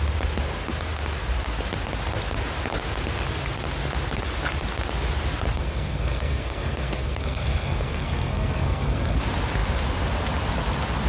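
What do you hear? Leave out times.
Steady rain falling.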